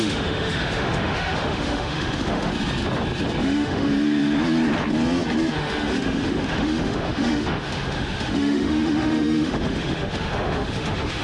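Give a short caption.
Husqvarna TE250 two-stroke single-cylinder dirt bike engine ridden hard along a trail, its pitch rising and falling over and over as the throttle is opened and closed and gears change.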